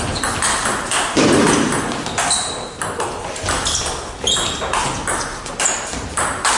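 Table tennis rally: the plastic ball clicking off the rubber-covered bats and bouncing on the table in a quick, uneven series of sharp pings.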